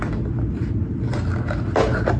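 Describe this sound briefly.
Thin plastic bottle being handled and pierced with a knife point: irregular sharp clicks and crackles of the plastic, with a few louder pops.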